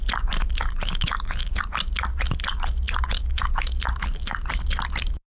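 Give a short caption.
Chewing sound.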